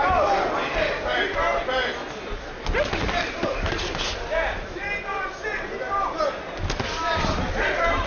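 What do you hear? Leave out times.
Boxing gloves landing in sharp slaps on an opponent during an exchange, a few standing out clearly, under shouting voices from the crowd and corners.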